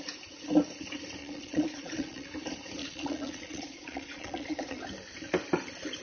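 Cold water from a kitchen tap runs steadily into a stainless steel pot of hard-boiled eggs in the sink, splashing and bubbling, with a few brief louder splashes. The cold water is cooling the eggs to stop the cooking and make them easier to peel.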